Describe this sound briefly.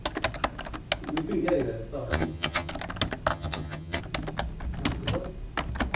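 Continuous fast typing on a full-size computer keyboard: a dense run of key clicks with brief pauses between bursts. Talking can be heard in the background.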